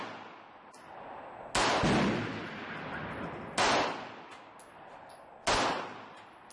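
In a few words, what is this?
pistol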